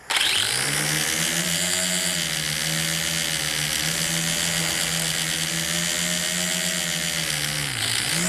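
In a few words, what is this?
drone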